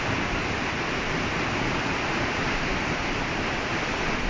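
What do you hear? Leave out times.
Steinsdalsfossen waterfall crashing down close by, a loud steady rush of falling water.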